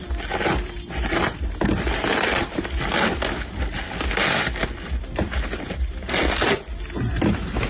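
Clear plastic packing wrap rustling and crinkling in irregular bursts as it is pulled and crumpled by hand while a parcel is unpacked.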